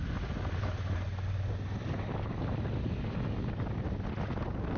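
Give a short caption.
Honda Africa Twin motorcycle riding along a dirt forest road: wind rushing over the microphone covers a steady low engine hum, with no let-up throughout.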